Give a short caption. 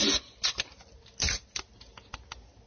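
Candy wrapper crinkling in the hands as a caramel is unwrapped.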